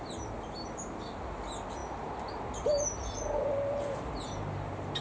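A dove cooing twice: each coo starts with a quick rise in pitch and is then held for about a second. Short high chirps and twitters from small aviary birds run underneath throughout.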